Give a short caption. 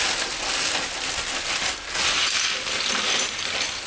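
Ice cubes clattering and crunching as they are added to a plastic zip-lock bag, with the plastic crinkling.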